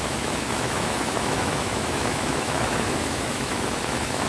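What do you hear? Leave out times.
Heavy rain pouring onto a paved road and sidewalk, a dense, steady hiss that holds at an even level throughout.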